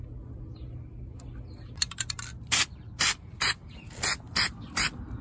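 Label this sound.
spray paint can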